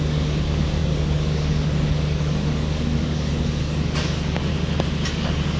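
A large diesel engine running steadily at a constant speed, a low, even hum that does not change in pitch, with a few faint ticks over it.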